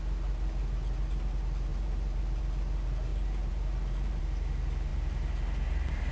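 A vehicle's engine idling steadily, a low hum heard from inside the cabin, growing slightly louder near the end.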